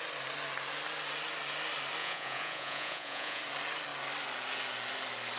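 Allis-Chalmers D-21 tractor's diesel engine running at full load while pulling a weight-transfer sled. Its note is loud and steady, wavering slightly up and down in pitch, over a high hiss.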